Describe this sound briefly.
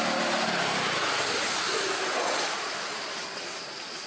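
A motor vehicle passing by, out of sight.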